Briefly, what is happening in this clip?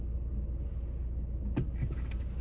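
A steady low rumble.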